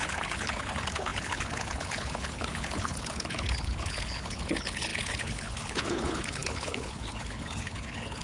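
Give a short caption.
Water splashing and trickling, with scattered small splashes and light clicks.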